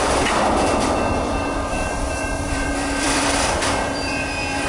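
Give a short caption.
Freight train tank cars rolling past over a railroad diamond crossing, the wheels clattering over the rail joints. Thin metallic wheel squeals come and go throughout.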